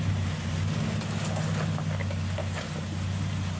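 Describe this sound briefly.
Ford Explorer's engine running at low speed as it crawls over rocks and roots, the throttle swelling now and then, with a few short knocks.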